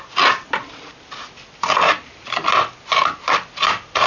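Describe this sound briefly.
Trowel scraping and raking wet mortar in the joints of a fieldstone wall.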